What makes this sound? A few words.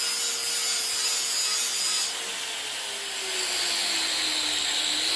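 power tool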